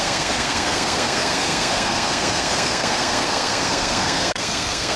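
Steady rushing roar of white-water rapids on a large river, dipping briefly about four and a half seconds in.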